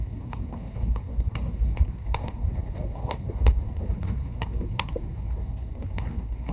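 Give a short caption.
Inside the cab of a Chevrolet LUV 4x4 pickup rolling slowly down a rough dirt track: a steady low rumble from the truck, broken by many irregular sharp clicks and rattles as the body jolts over the bumps.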